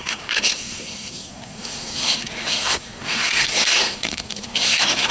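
Skis and ski poles crunching in deep snow: a few short, scattered crunches as the poles are planted and the skis shuffle forward.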